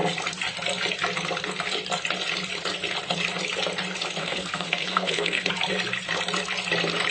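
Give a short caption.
A stream of water pouring from a tap into a container already full of water, splashing steadily.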